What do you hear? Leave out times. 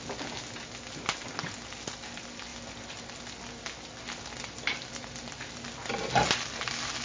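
Broccoli florets frying in hot olive oil in a nonstick skillet, a steady sizzle with small pops.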